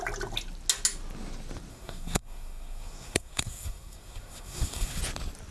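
Scattered sharp clicks and taps with light scratching, from painting tools being handled; the taps bunch together near the end.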